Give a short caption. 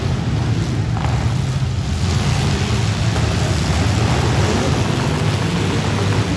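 Several demolition derby trucks and SUVs with their engines running and revving together, a loud, steady, low rumble.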